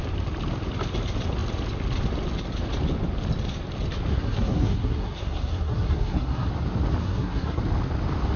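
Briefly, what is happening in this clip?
A vehicle driving on a rough dirt track: a steady low rumble of engine and road noise, with scattered knocks and rattles from the bumps.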